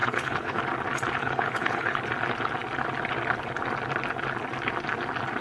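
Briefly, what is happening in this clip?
Soup boiling in a pot.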